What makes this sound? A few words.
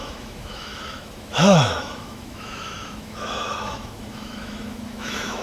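breathing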